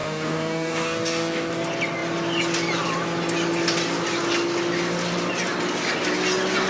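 A steady machine drone, one low humming pitch with overtones that sets in just after the start and rises slightly near the end, under faint scattered clucks and peeps from a flock of broiler chickens.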